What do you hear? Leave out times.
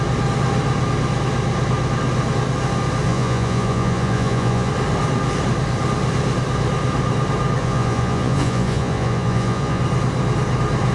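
Steady running noise inside the cab of a moving diesel-electric freight locomotive: a low, even engine hum with a faint steady whine above it.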